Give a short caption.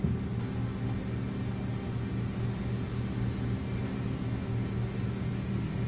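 Steady electrical and mechanical hum of a Johnford HT-60-2D CNC lathe powered up and idling.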